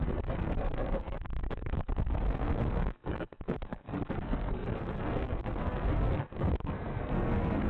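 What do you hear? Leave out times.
An FPV racing wing's motor and propeller with wind rushing over the onboard microphone.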